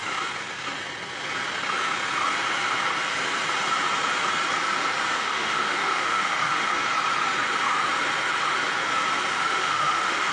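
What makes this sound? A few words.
gas torch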